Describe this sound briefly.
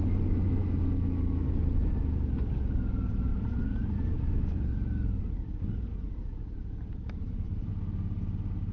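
Suzuki V-Strom DL650 XT's V-twin engine running under way, its note stepping up and down.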